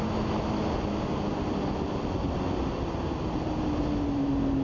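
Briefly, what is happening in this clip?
Motorcycle engine running under way with steady wind rush over the onboard microphone.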